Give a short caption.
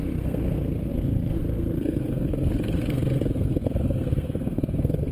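Trail motorcycle riding along a rough dirt road: the engine running steadily at road speed, with clattering from the bike over the rutted track.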